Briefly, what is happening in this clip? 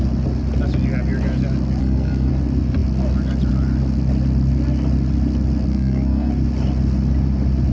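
Outboard motor of a following launch running at a steady cruising speed, a constant low drone.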